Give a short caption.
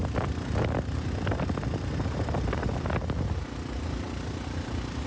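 Single-cylinder engine of a Bajaj Pulsar 220F motorcycle running steadily under way over rushing wind noise, its note dipping briefly a few times as the throttle changes.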